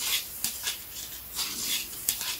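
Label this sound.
knitting needles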